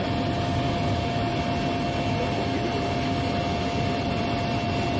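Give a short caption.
Steady turbine whine over a rush of air from the parked Airbus Beluga XL, with two constant tones and no change in pitch or level: the aircraft's auxiliary power unit running on the ground.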